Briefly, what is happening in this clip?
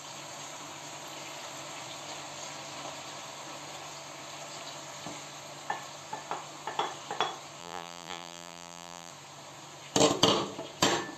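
A pot of okra with meat, chickpeas, tomato and garlic sizzling on a gas hob with a steady hiss.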